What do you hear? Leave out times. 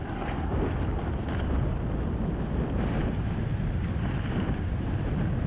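Wind buffeting the microphone of a camera carried downhill on skis, a steady rumble with a hiss over it, mixed with the skis scraping and hissing over groomed snow.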